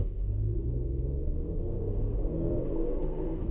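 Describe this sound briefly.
Toyota Kluger's 3.5-litre V6 petrol engine, heard from inside the cabin, runs down to a quieter idle with a few sharp clicks.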